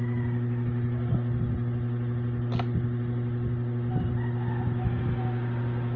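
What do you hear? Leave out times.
Steady low machine hum.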